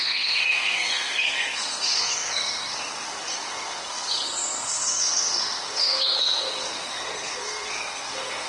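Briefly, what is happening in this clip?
Woodland birdsong: several birds singing short, high, varied phrases that overlap and come and go, over a steady faint background hiss.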